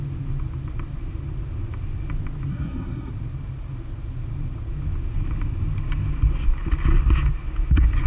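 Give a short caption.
Wind rushing over the microphone of an action camera flying with a tandem paraglider.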